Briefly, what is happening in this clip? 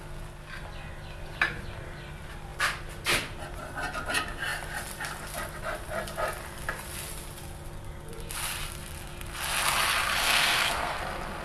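Beaten egg sizzling on a hot oiled tawa as an omelette fries.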